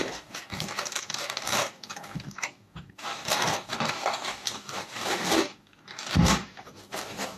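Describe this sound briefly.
Plastic packaging bag crinkling and rustling in irregular stretches as it is handled and pulled off a cutting plotter.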